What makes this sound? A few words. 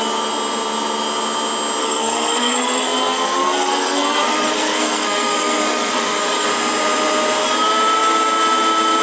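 leaf blower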